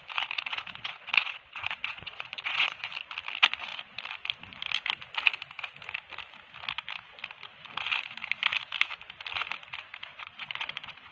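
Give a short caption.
A plastic 3x3 Rubik's Cube being turned by hand: a dense, continuous run of quick plastic clicks and clacks as its layers are rotated.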